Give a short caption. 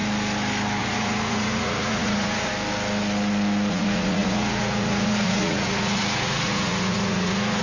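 Push-mower gas engine running steadily on a radio-controlled mower built on an electric wheelchair base, as the mower drives over grass and into weeds.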